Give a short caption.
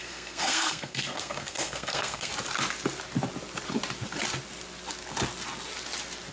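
Trading-card box packaging and cards being handled: rubbing and rustling with scattered light clicks and taps, in a few louder bursts.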